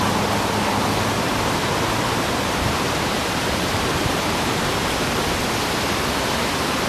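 Steady, even background hiss, with nothing else standing out.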